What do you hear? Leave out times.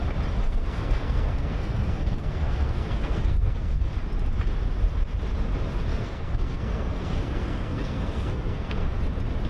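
Freight train of covered hopper cars rolling past close by: a steady loud rumble of steel wheels on rail, with clickety-clack clicks as the wheels cross rail joints.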